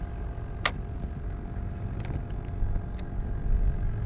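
Handling noise from a spinning rod and reel over a low rumble: one sharp click about a second in, then a couple of fainter clicks.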